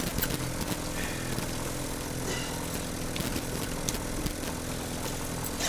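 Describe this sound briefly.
Boat's outboard motor running steadily at trolling speed, a low even hum, with a few light clicks from gear being handled on board.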